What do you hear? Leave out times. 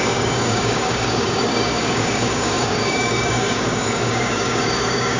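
Band saw running steadily, its blade cutting a curved line through a cedar board.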